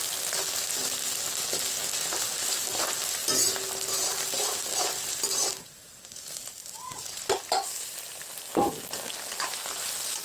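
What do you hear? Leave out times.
Food frying in oil in a metal kadai, sizzling steadily while a metal ladle stirs and scrapes the pan.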